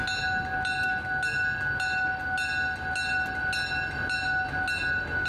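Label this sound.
diesel locomotive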